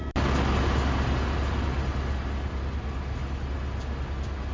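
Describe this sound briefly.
Helicopter cabin noise in flight: a loud, steady drone of rotor and engine.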